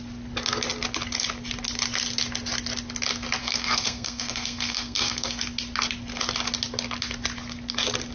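A foil-and-plastic trading-card booster pack wrapper crinkling and crackling as gloved hands handle it, starting about half a second in, over a faint steady hum.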